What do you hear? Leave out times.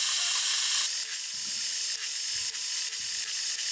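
Table saw blade cutting finger-joint slots in a wooden board, heard as a steady high-pitched hiss. The hiss breaks off and returns several times.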